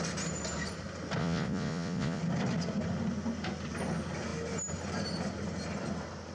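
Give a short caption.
Komatsu PC200-6 excavator's diesel engine idling steadily.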